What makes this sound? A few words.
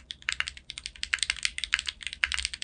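mechanical keyboard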